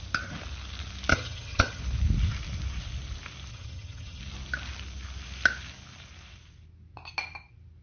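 Meatballs and pieces of sheep liver sizzling on a large flat steel griddle as a spatula stirs them, with several sharp clicks along the way. The sizzling stops about six and a half seconds in, followed by a short clink.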